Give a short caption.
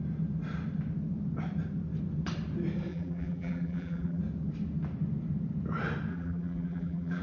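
A man breathing hard from exertion during burpee-style reps, with short, sharp exhales and gasps.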